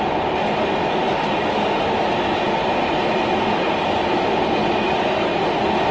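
Los Angeles Metro Red Line subway car running through the tunnel, heard from inside the passenger car: a loud, steady rumble of wheels and running gear with a faint steady whine above it.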